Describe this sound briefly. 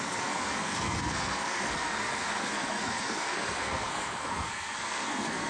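Heavy rain falling steadily on the roof overhead, a dense, even noise with no let-up.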